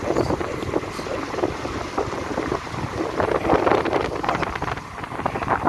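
A car driving on a wet road, heard from inside: steady road and tyre noise with wind buffeting the microphone in uneven gusts.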